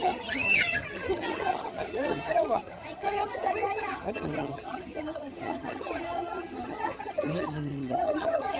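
Several people talking at once in the background, indistinct chatter, with one high rising-and-falling call about half a second in.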